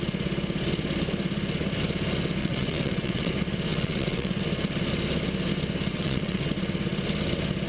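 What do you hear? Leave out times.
Mini sprint kart's small engine idling steadily, close up, with no revving.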